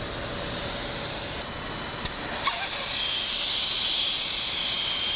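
Steady hiss of air from a Miller Weldmaster 112 Extreme welding machine, with a couple of light clicks near the middle.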